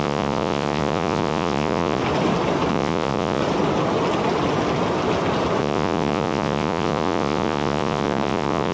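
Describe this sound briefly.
Steady rain sound, even and unchanging in level: the calm background track of a subliminal audio.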